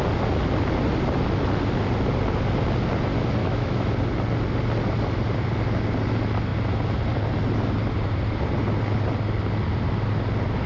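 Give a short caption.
Moto Guzzi Griso's V-twin engine running at a steady cruise, a low even hum under rushing wind and road noise on the microphone.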